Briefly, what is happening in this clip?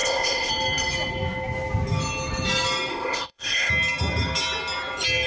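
Temple bells being struck over and over, several bells clanging together with long ringing tones over a low hubbub.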